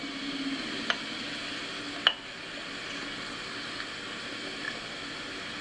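A steady hiss, with two brief sharp clicks about one and two seconds in.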